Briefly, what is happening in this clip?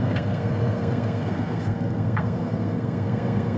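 Hammer blows on steel at the shear-bolt mount of a John Deere 915 V-Ripper subsoiler shank, driving out the broken shear bolt with an old bolt used as a punch.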